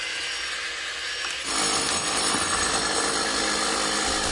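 Screwdriver tip scraping and gouging into a termite-eaten wooden window jamb, the soft, hollowed wood crumbling as it is dug out. The scraping gets louder and denser about one and a half seconds in.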